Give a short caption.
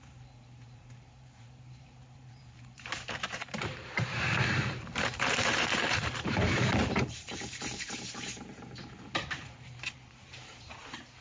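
Close hand-handling noise as a bolt is wrapped in white material.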